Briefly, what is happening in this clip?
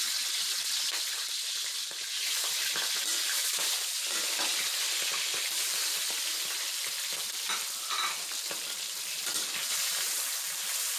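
Raw shrimp sizzling in hot oil in a wok, with a metal wok spatula scraping and clacking against the pan as they are stir-fried. The sizzle starts loud as the shrimp go in and slowly dies down as they cook.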